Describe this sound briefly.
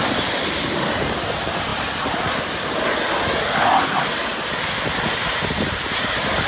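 High-pressure washer wand spraying at a self-service car wash: a steady, loud hiss of water jetting onto the car.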